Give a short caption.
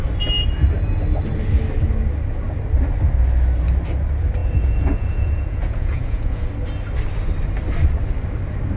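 Steady low rumble.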